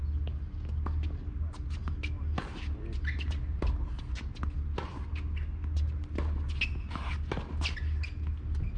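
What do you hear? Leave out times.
Tennis balls struck by racquets and bouncing on the hard court during a rally.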